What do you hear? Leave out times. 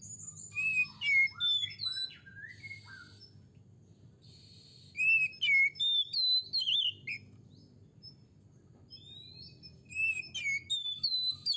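Male oriental magpie-robin singing: loud bursts of varied slurred whistles, quick rising and falling notes and harsh raspy notes, with softer phrases between the bursts.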